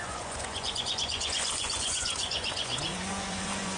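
A songbird's rapid trill of short repeated high notes lasting about two seconds, over a steady low background noise. Near the end a low hum rises in pitch and then holds steady.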